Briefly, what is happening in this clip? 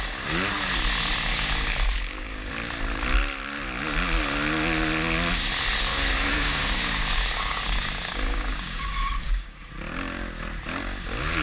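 Motocross bike engine heard from an onboard camera, revving up and dropping back again and again as it is ridden round a dirt track.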